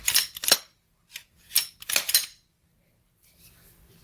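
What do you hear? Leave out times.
Handling noise from a Glock 17 pistol being turned over in the hands.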